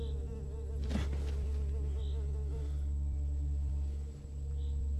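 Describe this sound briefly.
A swarm of flies buzzing loudly and steadily over a rotting carcass, a dense low drone.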